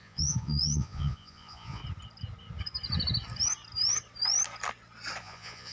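A songbird repeats the same short phrase about every two and a half seconds: a quick run of falling high notes, then three rising whistles. Low rumbling noise, loudest about half a second in, comes and goes under it, with a few clicks near the end.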